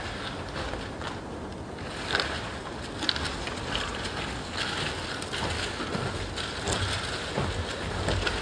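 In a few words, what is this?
footsteps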